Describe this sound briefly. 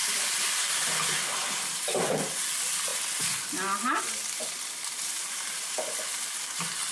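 Soaked rice noodles, chicken and egg sizzling steadily in hot oil in a pan on high heat, with a spatula scraping and knocking against the pan now and then as they are stirred.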